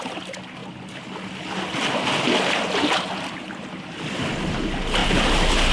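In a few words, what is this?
waves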